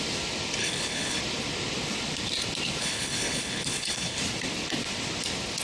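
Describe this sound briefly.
Irregular small metallic clicks and taps as a steel dividing plate and its sector arms are handled and fitted onto a gear cutter spindle by hand.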